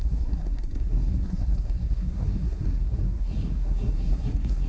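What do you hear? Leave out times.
Steady low rumble of a car driving on a wet road, heard from inside the cabin, with tyre and road noise and occasional faint knocks.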